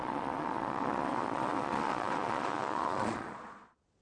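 A MINI John Cooper Works with a turbocharged 2.0-litre four-cylinder engine driving up and passing close by, its engine and tyre noise building to its loudest about three seconds in, then dying away quickly.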